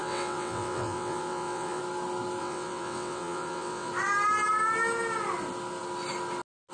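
A single drawn-out, high-pitched call about four seconds in, lasting about a second and a half and sliding slightly up and then down in pitch, over a faint steady hum.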